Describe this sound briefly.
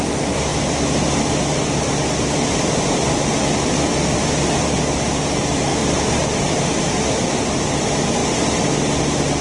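Thruster T600N microlight's engine and propeller running steadily in flight.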